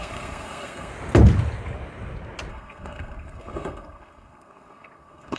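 Canoe being paddled: one loud, hollow knock about a second in, the wooden paddle striking the side of the canoe. A few faint clicks and some water and wind noise follow, dying away a little past the middle.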